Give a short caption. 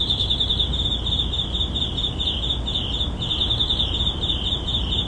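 Autumn insects singing in a continuous high, rapidly pulsing trill.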